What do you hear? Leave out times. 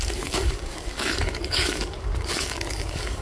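Footsteps crunching on a dirt forest trail strewn with dead leaves and twigs, at a walking pace.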